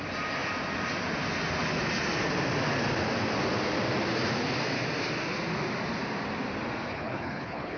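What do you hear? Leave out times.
Twin-engine jet airliner on final approach with gear down, passing low overhead.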